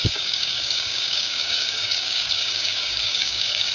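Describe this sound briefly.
Tomato masala frying in oil in a pot.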